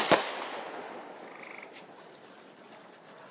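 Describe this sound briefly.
Aerial fireworks bursting overhead.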